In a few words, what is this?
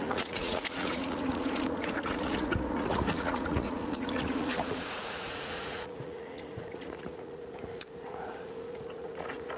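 fish splashing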